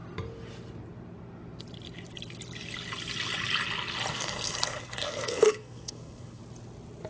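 Warm milk poured from a measuring cup into a glass stand-mixer bowl over yeast and oil: a steady splashing pour that starts about one and a half seconds in and stops abruptly about five and a half seconds in, with a few faint clicks before and after.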